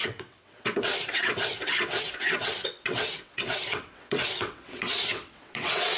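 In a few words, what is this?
hand tool on wood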